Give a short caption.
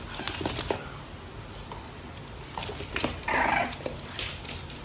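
Two puppies playing on a hard floor: claws and paws clicking and skittering on the boards.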